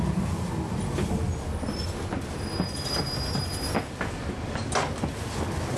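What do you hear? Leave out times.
On board a NABI 40-SFW transit bus.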